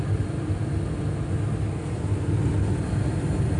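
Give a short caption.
Carrier Infinity 80 two-stage natural-gas furnace running on high-stage heat: the three burners' flames, the inducer on high speed and the ECM blower on high make a steady low rushing hum.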